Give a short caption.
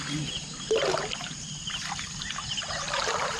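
People wading through shallow water and tall wet grass: irregular splashing, sloshing and swishing of stems, over a steady high hum in the background.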